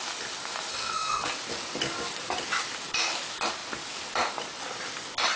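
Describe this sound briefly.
Chopped onion, garlic and ground spices sizzling in a wok, with a metal spoon stirring them, scraping and clacking against the pan.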